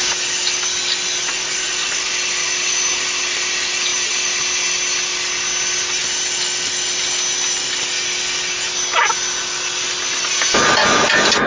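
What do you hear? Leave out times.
A small fan running steadily, a hiss with a faint low hum.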